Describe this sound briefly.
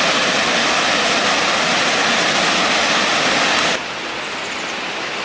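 Steady rush of water falling over a waterfall's several cascades.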